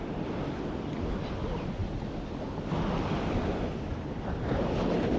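Ocean surf breaking and washing up the beach, with wind buffeting the microphone. The wash swells louder about two and a half seconds in and again, more strongly, near the end.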